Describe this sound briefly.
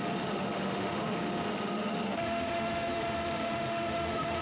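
UH-1Y Venom helicopter's twin turboshaft engines and rotor running, heard inside the cabin: a steady high whine over a constant rush of noise. The tone shifts slightly a few times.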